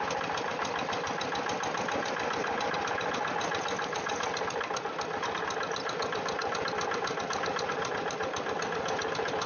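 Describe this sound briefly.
Kubota RD85 single-cylinder diesel of a Quick G1000 Boxer two-wheel hand tractor running steadily under load as it works through deep rice-paddy mud, with a rapid, even firing beat.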